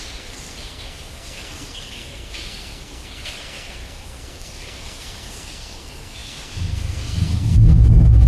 Valenciennes, France - Sewers soundscape
Soundscape of the Valenciennes sewers, while visiting an underground river called Rhonelle.
24 December 2018